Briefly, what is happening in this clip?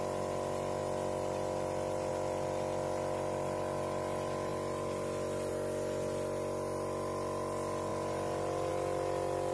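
Plaster-spraying apparatus running: a steady machine hum under the hiss of a hopper spray gun blowing travertine-texture plaster onto a wall.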